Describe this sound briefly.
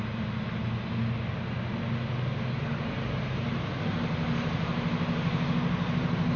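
Diesel locomotive engine working hard under power.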